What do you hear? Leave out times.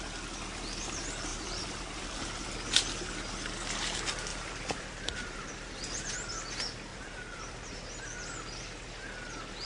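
Forest ambience: a steady background hiss with birds calling.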